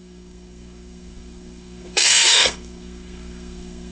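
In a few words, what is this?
air hiss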